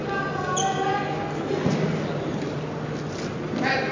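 Sports hall background: distant voices talking, with a single thump about two seconds in, over a steady low hum.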